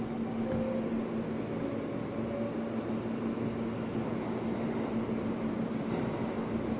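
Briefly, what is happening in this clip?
R143 subway car pulling out of a station and picking up speed into the tunnel, its running noise growing steadily louder.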